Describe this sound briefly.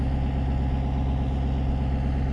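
Ford Super Duty brush truck's engine idling, a steady, even low hum.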